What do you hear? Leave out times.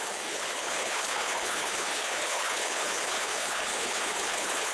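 Water of a large spring welling up and flowing across its pool in a steady rushing stream.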